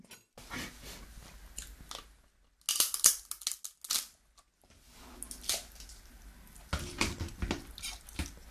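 Snow crab leg being broken and eaten: scattered short cracks and crunches of shell, meat tearing away, and chewing. The loudest clusters come about two and a half seconds in and again about six and a half seconds in.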